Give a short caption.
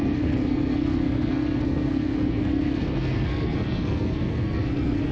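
Yamaha TW200's 196cc single-cylinder engine running while the bike is ridden.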